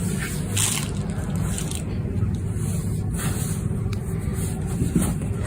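Soft, faint scuffing and rustling of a cat rolling and rubbing against the cardboard of a box, a few brief scrapes over a low steady rumble.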